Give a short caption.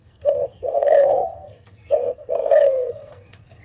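Spotted dove (tekukur) cooing over and over in quick runs of short, low coos.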